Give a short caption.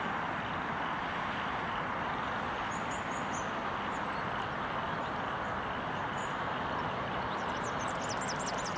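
Distant diesel freight locomotives rumbling as a long freight train rolls slowly downgrade.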